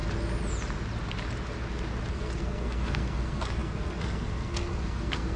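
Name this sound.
outdoor ambience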